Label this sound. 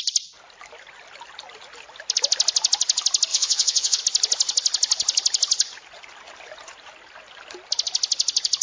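prinia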